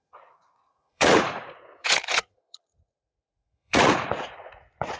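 Two blasts from a Mossberg Maverick 88 12-gauge pump shotgun firing 2¾-inch buckshot, about two and a half seconds apart, each trailing off in a long echo. Short sharp clacks follow the first shot, typical of the pump slide being racked.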